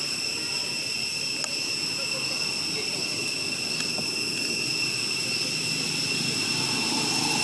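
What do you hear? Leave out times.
Insects droning in the trees: one unbroken high whine with overtones over a low outdoor rumble. A couple of sharp clicks break in.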